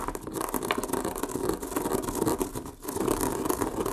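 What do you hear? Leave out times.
Fennel and mustard seeds crushed in a stone mortar with a pestle.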